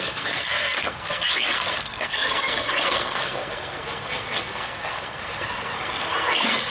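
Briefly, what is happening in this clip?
Electric R/C monster truck motors whining, rising and falling in pitch as the throttle is worked, over a background of spectators' voices.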